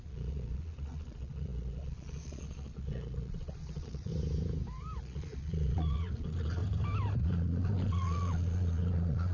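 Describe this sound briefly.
Cat purring with a steady, pulsing low rumble while newborn kittens nurse against her, with a few faint high squeaks scattered through.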